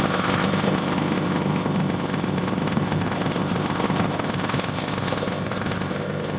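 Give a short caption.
Mini excavator's engine running steadily while it digs.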